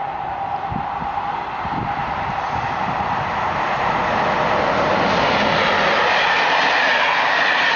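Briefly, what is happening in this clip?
SNCB/NMBS M4 intercity train passing over a level crossing.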